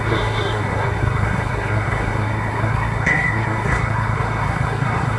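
Motorbike engine running steadily under street traffic noise, with two brief sharp clicks about three seconds apart.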